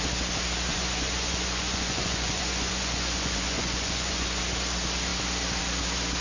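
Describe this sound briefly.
Steady static hiss with a low electrical hum, the recording's own noise.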